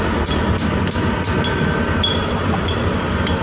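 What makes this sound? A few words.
construction machinery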